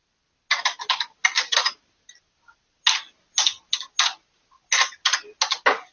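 Typing on a computer keyboard: three quick runs of keystrokes with short pauses between them.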